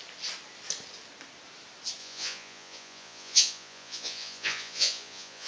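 A Cairn terrier's claws clicking and scuffing on a laminate floor as it tussles with a large plush toy: irregular sharp ticks, loudest about three and a half seconds in.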